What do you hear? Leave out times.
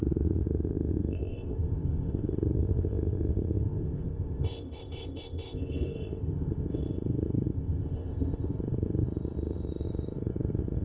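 Motorcycle engine running under way at low road speed, its note dipping briefly several times as the throttle eases.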